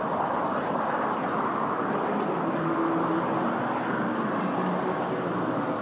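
Steady vehicle engine noise, an even rumble and hiss.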